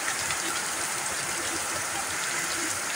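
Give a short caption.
Rain falling on bare ground: a steady hiss with scattered ticks of single drops.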